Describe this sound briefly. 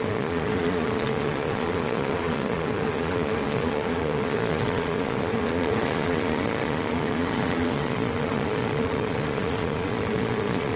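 Cab noise of a Mack garbage truck driving on the road: a steady engine and road drone with one hum that holds nearly level throughout.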